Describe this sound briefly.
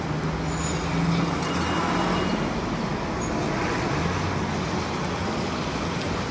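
City road traffic: cars and buses passing, engines running and tyres on the road.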